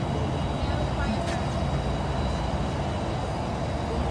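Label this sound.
car engine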